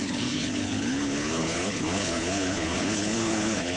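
Dirt bike engine running hard, its pitch rising and falling over and over as the throttle is worked.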